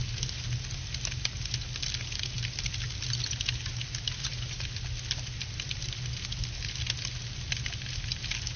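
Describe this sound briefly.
Wood fire burning in an open fireplace, crackling with a dense, constant stream of small pops and snaps over a low, steady rumble.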